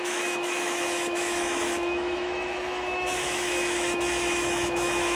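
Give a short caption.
QT5 HVLP turbine sprayer running with a steady, even whine, while the gravity-feed spray gun lays on a coat of paint in passes, its hiss coming and going as the trigger is pulled and released.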